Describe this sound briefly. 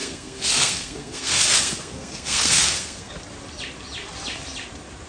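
Short-handled broom swept across a bare dirt yard.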